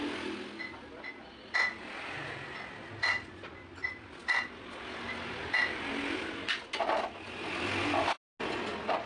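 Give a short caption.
Steel parts of a universal joint clinking and knocking as the cross and its bearing caps are handled against a cast steel yoke on a metal sheet: a string of sharp metallic clinks, some with a brief ring.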